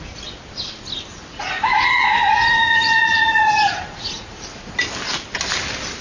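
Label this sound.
rooster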